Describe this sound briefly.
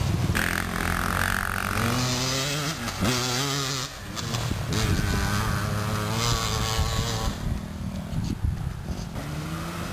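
A pack of small two-stroke dirt bikes revving and accelerating past one after another, the engine pitch rising and falling as each bike goes by.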